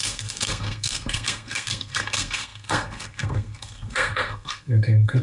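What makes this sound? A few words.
pastry cutting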